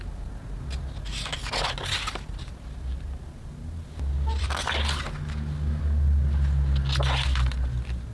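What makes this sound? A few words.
book pages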